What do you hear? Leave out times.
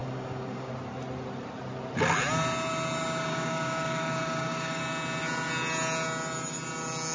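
Spindle moulder (wood shaper) with a roller power feeder running and cutting hardwood boards fed along its fence: a steady machine whine with cutting noise.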